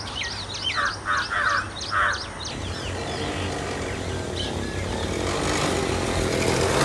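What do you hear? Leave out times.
Birds chirping and calling over a steady outdoor background hiss. The calls come in scattered clusters.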